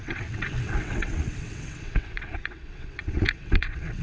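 Wind rushing over a camera microphone during a paraglider flight: a steady low rumble with scattered knocks, the loudest a little before the end.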